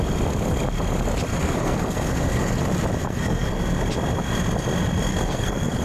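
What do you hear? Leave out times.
Rusi Korak 110cc motorcycle under way, its small engine running under a steady rush of wind and road noise.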